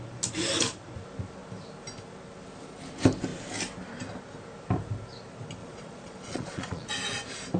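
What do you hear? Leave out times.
Carrot being peeled with a vegetable peeler.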